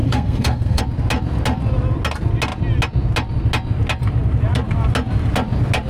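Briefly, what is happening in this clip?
Steel hammer striking a steel drift held against a car's rear axle stub and hub: a few separate metallic blows.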